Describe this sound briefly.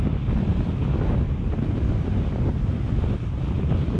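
Steady low wind buffeting on the microphone over the road noise of a moving car.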